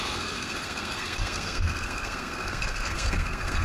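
Rental kart engine chugging at low revs, with a few low thumps, getting louder toward the end. It starts after a steady hiss.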